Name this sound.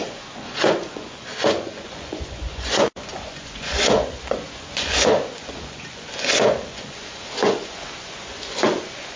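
cleaver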